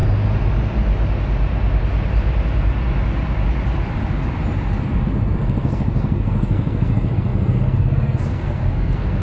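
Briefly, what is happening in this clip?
Tour bus engine and road noise heard from inside the bus: a steady low rumble that swells and eases as the bus moves through traffic.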